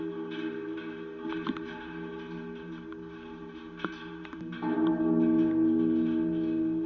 Maintenon, France - Barrier
Playing with a new metallic barrier surrounding the college school. I noticed these huge steel bars would be perfect to constitude a gigantic semantron. So I tried different parts. Recorded with a contact microphone sticked to the bars.